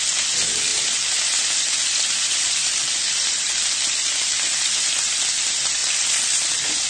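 Rump steak, asparagus and mushrooms sizzling steadily on a hot ridged grill plate, a continuous even hiss.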